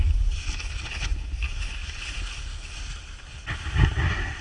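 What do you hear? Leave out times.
Skis hissing and sliding through soft snow while wind buffets the microphone with a low rumble.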